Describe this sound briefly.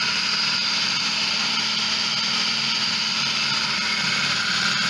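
Electric food processor motor running steadily at speed.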